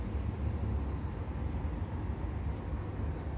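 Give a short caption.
Steady hum of city road traffic heard from above: an even low rumble with no single vehicle standing out.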